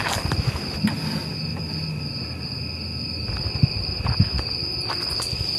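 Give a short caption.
Night insects, crickets, droning in one steady high-pitched tone.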